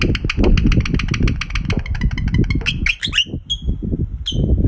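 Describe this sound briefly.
Fischer's lovebird chattering.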